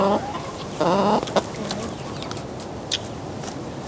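Domestic hens clucking, with two drawn-out calls near the start and about a second in, then a few faint clicks.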